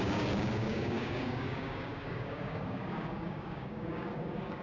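MiG-21 LanceR's Tumansky R-13 turbojet heard loud just after the fighter's fast low pass. The noise is loudest at the start and then fades gradually as the jet flies away.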